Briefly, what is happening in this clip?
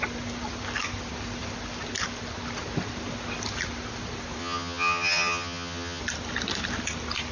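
Close-miked chewing of a cheeseburger and chicken sandwich.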